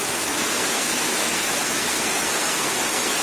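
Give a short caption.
Steady rush of water spilling over a dam, a constant hiss with little low rumble.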